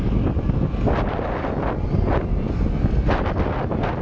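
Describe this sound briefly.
Wind buffeting the microphone: a loud, steady low rumble with irregular gusts.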